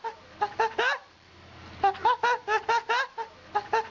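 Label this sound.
chicken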